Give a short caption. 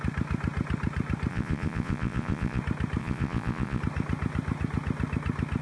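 Single-cylinder diesel engine of a Kubota two-wheel walking tractor running steadily with a rapid, even chugging, while the tractor is stuck in deep paddy mud with its cage wheels churning.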